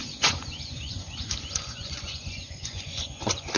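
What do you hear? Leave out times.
Scattered wet slaps and knocks from catfish being grabbed and lifted out of soft mud by hand.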